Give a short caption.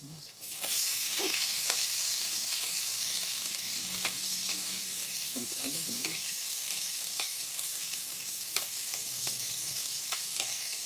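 Onion wedges sizzling in hot fat in a frying pan.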